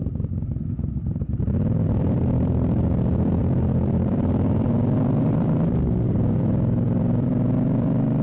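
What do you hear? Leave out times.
Triumph Bonneville Bobber's 1200 cc parallel-twin engine heard from the saddle.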